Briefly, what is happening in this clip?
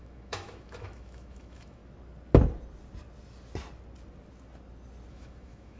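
Metal bench scraper knocking and scraping on the countertop as it cuts hot water into a mound of flour and lard, several separate knocks spread out.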